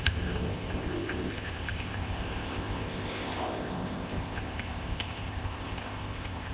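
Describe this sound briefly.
Wind rumbling on the microphone of a camera riding on a moving bicycle, with tyre and street noise underneath.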